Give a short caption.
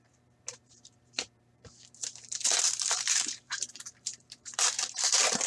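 Foil trading-card pack wrappers being torn open and crinkled, in four bursts.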